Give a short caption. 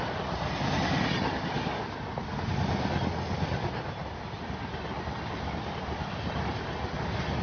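WDP-4D diesel locomotive's EMD two-stroke V16 engine running past at speed with a deep steady drone.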